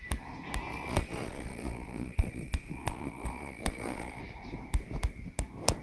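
Irregular sharp clicks and light taps, a few a second, over a faint low rustle and a faint steady high tone.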